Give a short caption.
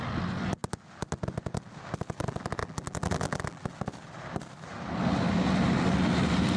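Rapid strings of sharp bangs as a row of explosive charges detonates across the field, standing in for indirect fire.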